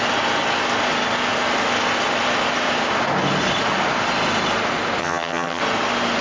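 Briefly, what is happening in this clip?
Engine of an under-bridge platform truck running steadily while the hydraulic platform is positioned beneath the bridge.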